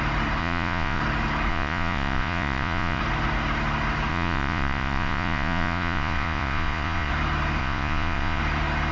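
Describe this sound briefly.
Van's RV-4 light aircraft's piston engine and propeller running steadily in flight, a loud drone heard from inside the cockpit.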